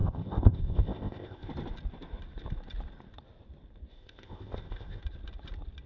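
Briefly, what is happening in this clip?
YT Tues downhill mountain bike rolling fast over a dirt trail.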